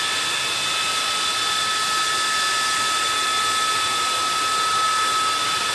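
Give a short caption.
Ground power unit cart running, cabled to the parked MiG-23.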